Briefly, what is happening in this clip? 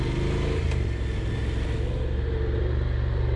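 Honda NC750X's parallel-twin engine running as the motorcycle is ridden along.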